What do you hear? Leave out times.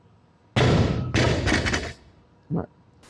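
Loaded barbell with bumper plates dropped from overhead onto a rubber gym floor.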